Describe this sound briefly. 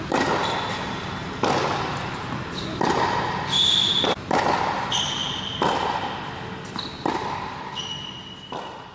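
Tennis rally on an indoor hard court.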